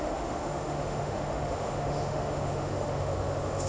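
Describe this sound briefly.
A steady low hum.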